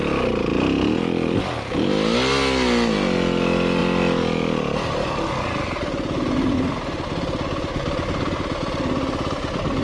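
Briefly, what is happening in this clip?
Yamaha WR-F enduro bike's single-cylinder four-stroke engine revving up and down over rough terrain.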